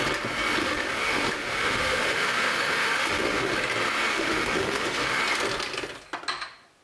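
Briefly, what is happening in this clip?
Electric hand mixer with twin beaters running steadily, whipping eggs and sugar until frothy in a plastic bowl.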